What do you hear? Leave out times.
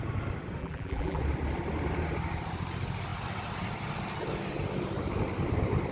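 New Holland T3.75 tractor's 75 hp common-rail diesel engine running steadily, heard from on board the tractor.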